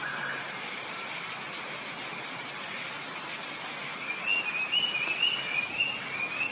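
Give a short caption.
Tropical forest ambience: a steady high-pitched insect drone, with short runs of bird chirps now and then.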